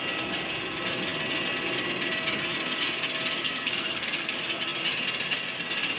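Airliner engine noise on the apron: a steady rush with a few faint high whining tones held on top.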